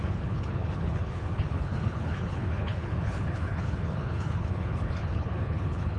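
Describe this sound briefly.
KiHa 126 series diesel railcar running with a steady low rumble as it pulls into a station platform and stops.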